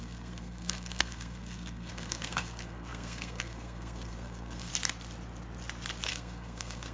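Bubble wrap around a small box being handled and pulled at, crinkling in short bursts of crackles. A steady low hum runs underneath.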